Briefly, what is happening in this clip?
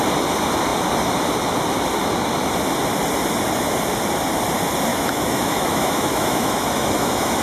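Small waterfall pouring over a rock ledge into a pool, with the fast-flowing river below it: a steady rush of water.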